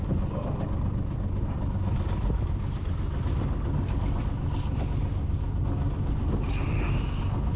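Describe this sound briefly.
A small boat's outboard motor running steadily at low speed.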